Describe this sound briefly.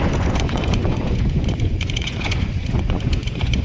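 Mountain bike descending a dirt singletrack, heard through an action camera: wind buffeting the microphone as a steady low rumble, with frequent clicks and rattles from the bike over the rough trail.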